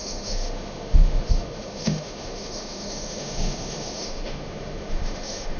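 Scraping, rubbing noises and a few low bumps from a hand-held phone being moved against the tank, over a steady low hum.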